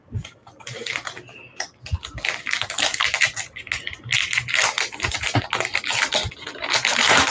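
Topps Allen & Ginter baseball card pack wrapper being torn open and crinkled by hand: a dense, crackling run of rustles, after a few scattered light clicks of cards being handled.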